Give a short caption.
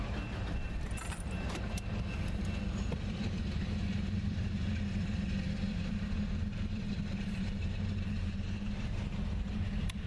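Steady low rumble of an idling vehicle heard from inside its cab, with a railroad crossing bell ringing steadily at a high pitch.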